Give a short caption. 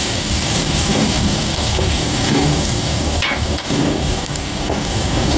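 Grilled vegetables sizzling steadily on a grill grate while metal tongs click and clack against the grate and a stainless steel pan as the pieces are lifted off, with frequent sharp clicks over the sizzle.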